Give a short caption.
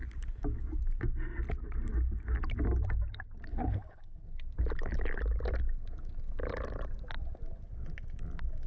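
Underwater sound through an action camera's housing: a steady low water rumble with many sharp knocks, clicks and scrapes as the diver handles the speared dentex and his speargun.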